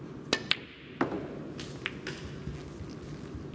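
Snooker cue striking the cue ball with a sharp click, then a second click a fraction of a second later as the cue ball hits the brown. Several softer knocks follow as the balls run into the cushions and the brown drops into a pocket.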